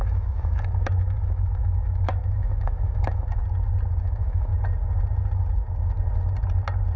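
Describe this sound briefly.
Bicycle rolling along a boardwalk, heard through a handlebar-mounted action camera: a steady, heavy low rumble of tyre and frame vibration, with scattered sharp clicks and knocks as the bike jolts over the boards.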